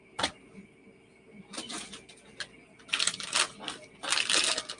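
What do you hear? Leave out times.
A plastic packet of Haribo Pontefract cakes being handled, crinkling and rustling in irregular bursts.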